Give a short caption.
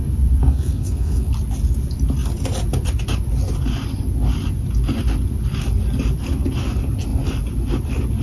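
Close-up biting and chewing of chunks of humidifier freezer frost.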